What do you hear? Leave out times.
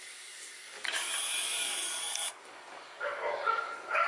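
A steel butcher's axe head being rinsed and scrubbed in a stainless steel sink to wash off rust remover. Tap water runs and a steel wool pad rubs on the blade.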